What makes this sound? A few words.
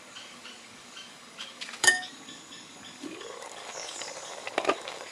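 stirring spoon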